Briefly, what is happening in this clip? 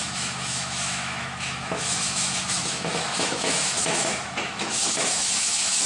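Charcoal being worked into drawing paper: a hand rubbing and stroking charcoal across the sheet, a dry scratchy hiss made of many short strokes.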